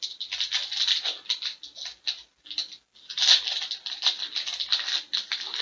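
Foil trading-card pack wrapper crinkling and rustling as it is handled and opened, a dense run of small crackles with a brief break about three seconds in.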